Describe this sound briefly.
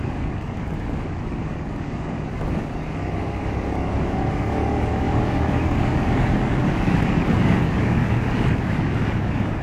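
KTM 1290 Super Duke GT's V-twin engine running under way with wind rush, its note rising and falling.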